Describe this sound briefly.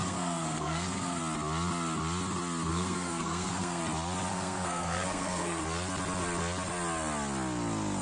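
Yamaha R15 V3's 155 cc single-cylinder engine revving through an aftermarket Akrapovic slip-on exhaust, the throttle blipped again and again so the note rises and falls in quick succession.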